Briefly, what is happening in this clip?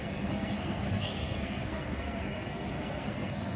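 Steady rumble of an LHB passenger train's coaches rolling away along the track, with a few faint high-pitched tones over it.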